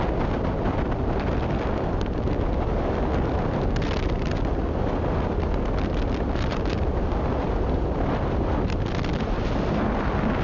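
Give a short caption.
Freefall wind rushing over a camera microphone during a skydive.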